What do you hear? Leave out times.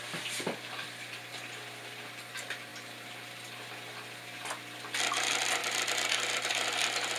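Reef aquarium water circulation.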